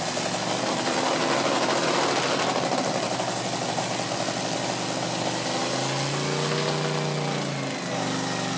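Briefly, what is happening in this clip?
Dragster's V8 race engine running loud and rough through open exhaust headers on its first start after a rebuild.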